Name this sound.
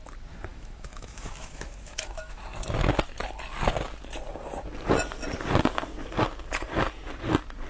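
ice eating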